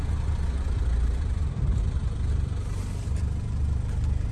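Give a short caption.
Nissan QD32ETI 3.2-litre four-cylinder turbo diesel idling steadily, heard from inside the cabin as a low hum. Occasional sharp clicks of dash switches and plastic trim being handled.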